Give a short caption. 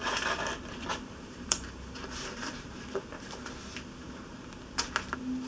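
Hand-sewing a book: soft rustles and scratches of paper signatures and card cover being handled, with thread drawn through the paper and scattered small clicks.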